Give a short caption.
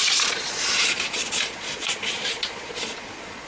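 A sheet of origami paper being folded and creased by hand on a cutting mat: quiet rustling and crinkling with sharper scrapes as fingers press and run along the folds.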